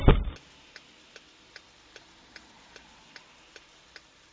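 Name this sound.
ticking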